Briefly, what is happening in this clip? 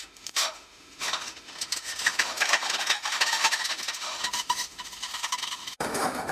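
Flexible aluminium foil dryer duct crinkling and rustling with small metallic clicks as it is handled and cut with snips.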